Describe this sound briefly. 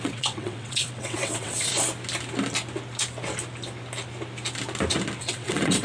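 Close-up chewing and mouth clicks of a person eating rice and dried fish with his fingers, with many small irregular crackles and ticks as fingers work the food on a banana leaf. A steady low hum runs underneath.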